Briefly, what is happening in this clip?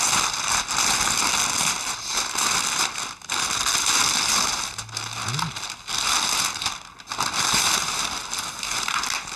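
White wrapping paper rustling and crinkling as it is unfolded by hand from a framed painting.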